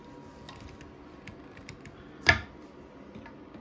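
A screwdriver clicking and scraping against the head of a rusted toilet-seat hinge bolt, the corrosion holding it frozen in place. There are small scattered ticks throughout, and one loud, brief sharp sound about halfway through.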